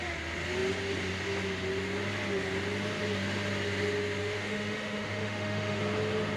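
Loaded truck's engine running with a steady drone, its pitch wavering slightly, heard from the open cargo bed.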